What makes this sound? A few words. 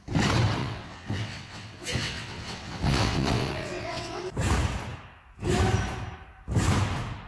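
trampoline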